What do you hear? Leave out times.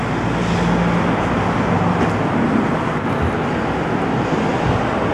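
Steady rushing background noise.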